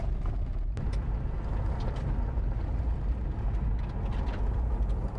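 Car driving on a rough dirt road: a steady, loud low rumble of road and wind noise.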